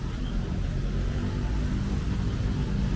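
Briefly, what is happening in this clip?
City street traffic: a steady low rumble of passing cars.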